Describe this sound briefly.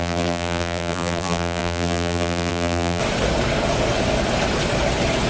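Steady rushing background noise with a faint hum, like running water or plant machinery.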